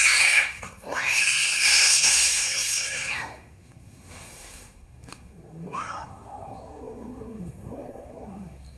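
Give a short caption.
A female cat in heat yowling while being mated. There are two long, loud caterwauls.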